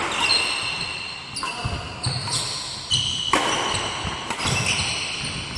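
Badminton rally: rackets hitting the shuttlecock about every second or so, each sharp hit echoing in the hall, with sneakers squeaking on the wooden court between shots.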